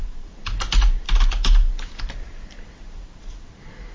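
Typing on a computer keyboard: a quick run of keystrokes over the first two seconds or so, then the typing stops.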